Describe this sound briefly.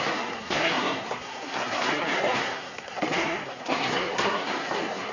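Heavy wind-driven rainstorm: a loud, continuous rush of rain and gusting wind, dense with crackling thuds.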